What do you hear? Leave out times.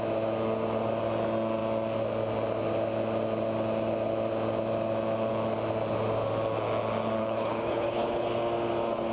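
HobbyZone Super Cub RC plane's electric motor and propeller running steadily in flight, heard from a camera on board, the whine shifting slightly in pitch a couple of times.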